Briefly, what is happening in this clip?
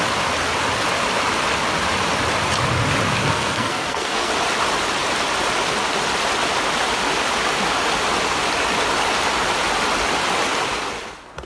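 Rushing water of a mountain creek: a steady, even hiss with no rhythm or tone.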